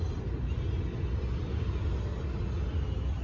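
Steady low rumble of a car cruising at highway speed, heard from inside the cabin: road and engine noise.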